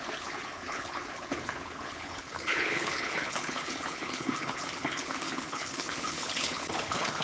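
Large pork meatballs deep-frying in hot oil, a steady sizzle with fine crackling that gets louder about two seconds in.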